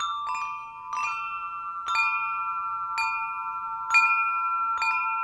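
Chimes ringing: irregular strikes about once a second, each ringing on and overlapping the next, with the loudest strike a little past the middle.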